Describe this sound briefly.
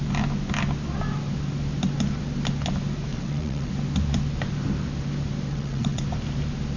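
Scattered clicks of a computer mouse and keys, singly and in quick pairs, over a steady low hum.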